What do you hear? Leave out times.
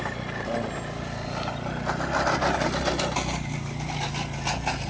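A motor vehicle's engine running steadily with a low hum and road noise.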